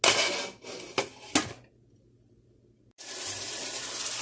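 Glass lid set onto a metal cooking pot of curry: a rattle against the rim, then two sharp clinks about half a second apart. About three seconds in, a steady hiss of the covered curry simmering begins.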